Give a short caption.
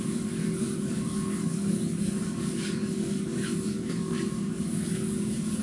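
Whiteboard eraser wiping a marker-written whiteboard in irregular strokes, a soft rubbing hiss, over a steady low room hum.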